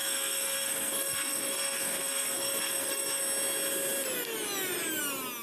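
Cordless handheld car vacuum running with its nozzle on carpet: a steady high motor whine over rushing air. About four seconds in the whine slides down in pitch and fades as the motor winds down.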